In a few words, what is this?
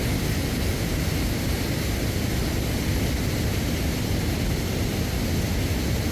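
rushing noise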